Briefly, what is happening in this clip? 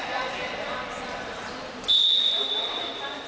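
Spectators' voices and a basketball bouncing on a hardwood gym floor.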